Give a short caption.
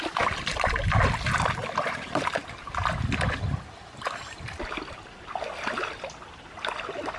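Legs wading through a shallow stream: irregular splashes and sloshing water with each step, over the faint trickle of the stream.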